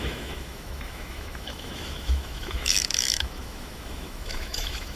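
Water lapping and splashing around a small aluminium boat while a hooked yellowfin tuna is fought at the surface, with a low wind rumble and a short splash about three seconds in.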